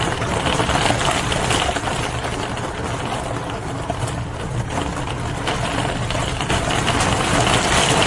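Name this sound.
rain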